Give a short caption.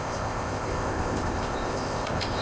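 Outdoor garden ambience.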